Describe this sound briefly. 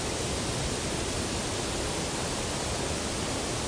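Steady, even hiss of recording noise, with no distinct knock or call standing out.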